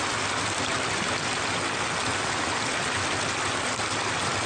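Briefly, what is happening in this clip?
Steady sound of a flowing stream: an even rush of running water that does not change in level.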